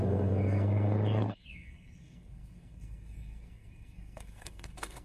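A Scania semi-truck's loud, steady blare, a low horn-like tone over engine rumble, cut off abruptly about one and a half seconds in. After that comes a quiet outdoor background with a few bird chirps and some light plastic clicks from toys being handled.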